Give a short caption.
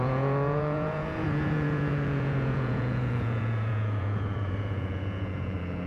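Motorcycle engine under way, running steadily.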